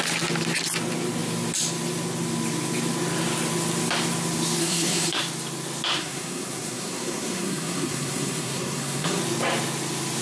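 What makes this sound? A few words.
plastic bag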